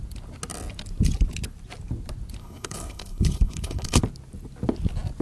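Splashing and a series of irregular knocks and thumps against a plastic kayak while a fish is netted alongside and brought aboard, with wind buffeting the microphone.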